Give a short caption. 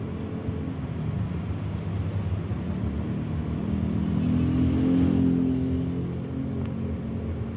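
Manual car's engine running as it drives in traffic, heard from inside the cabin.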